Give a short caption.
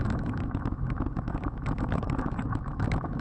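Wind and road noise from a moving bicycle, with a constant clatter of small clicks and rattles.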